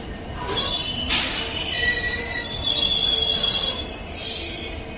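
A passenger train's wheels squealing on the rails as it rolls slowly into the station: several high, wavering squeal tones that come and go, with a brief hiss about one and a half seconds in.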